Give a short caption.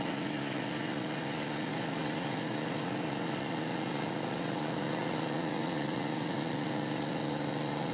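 Turbocharged Yamaha Roadliner V-twin running steadily at highway cruising speed, with a thin high whine above the engine note.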